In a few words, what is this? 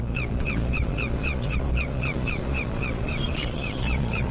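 bird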